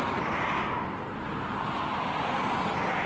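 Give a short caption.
Double-stack intermodal freight train's well cars rolling past on steel wheels.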